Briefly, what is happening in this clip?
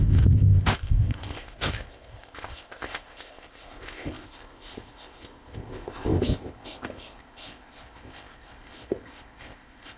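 Footsteps and scattered clicks, knocks and scrapes of manual clearing work on dry ground, with several low rumbles coming and going.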